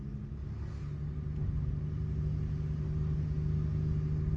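Car engine running with a steady hum that grows louder about a second in.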